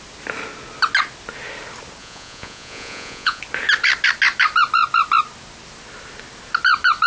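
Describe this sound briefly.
Frog held in the hand calling: a few short chirps.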